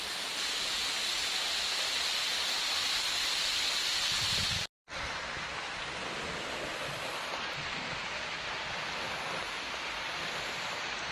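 Waterfall cascading over rock ledges: a steady, loud rush of water close to the microphone. It cuts out completely for a moment about four and a half seconds in, then resumes.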